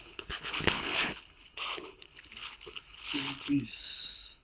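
Clear plastic poly bags of packed children's T-shirts crinkling and rustling as they are handled and opened, in several separate bursts.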